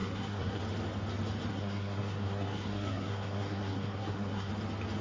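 A steady low hum under faint even background noise.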